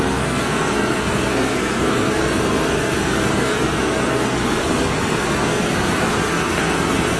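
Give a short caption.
Plastic-film laser cutting machine running: a steady, even machine noise as the film feeds through its rollers.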